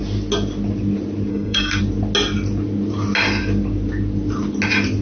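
A metal fork clinking and scraping against a plate while gathering pasta: about half a dozen short, light clicks, the loudest between one and a half and three and a half seconds in, over a steady low hum.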